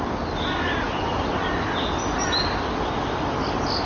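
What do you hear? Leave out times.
Outdoor ambience: a steady background hiss with scattered, short, high chirps of small birds.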